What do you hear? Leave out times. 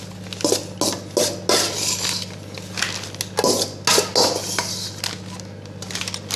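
Metal spoon scraping and clinking against a stainless-steel mixing bowl as vegetable filling is scooped into a plastic bag, the bag crinkling.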